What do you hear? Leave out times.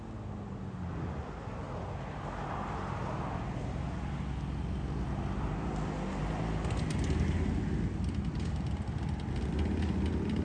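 Motorcycle engines and passing traffic: bikes go by and rev, their engine pitch rising and falling.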